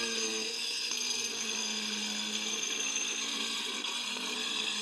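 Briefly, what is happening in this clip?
Angle grinder with a cutting disc sawing through a corrugated asbestos-cement slate roofing sheet.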